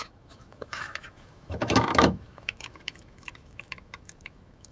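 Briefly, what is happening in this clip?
Hands handling plastic toy kitchen food and utensils, pulling a plastic toy fish apart into halves. Rasping rubs and scrapes with scattered sharp clicks and taps of plastic come in short, irregular bursts with quiet gaps between.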